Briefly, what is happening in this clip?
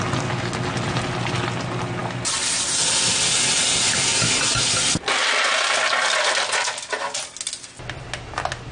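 Kitchen cooking sounds over a steady low hum. Plastic instant-ramen packaging crinkles and clicks, and the dry noodle block is shaken out into a pot.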